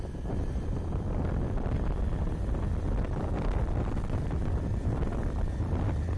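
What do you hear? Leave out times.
Heavy wind rumble on the microphone of a moving motorbike, with the bike's engine faintly underneath.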